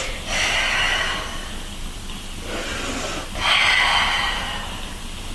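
A woman breathing hard through the effort of a core exercise: two long breaths, the second, starting near three and a half seconds in, the louder.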